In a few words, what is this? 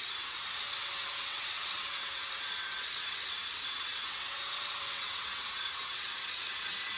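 angle grinder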